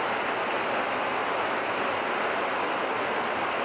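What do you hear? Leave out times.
Steady rain, an even, constant hiss with no breaks.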